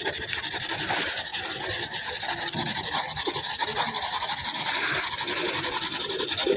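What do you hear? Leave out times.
Colored pencil shading on paper: a faint, continuous scratchy rubbing as the pencil is worked back and forth.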